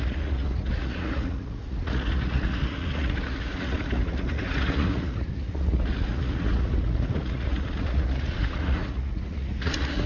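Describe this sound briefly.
Wind rushing over the camera microphone and the mountain bike's tyres rolling over a dirt trail during a fast downhill run.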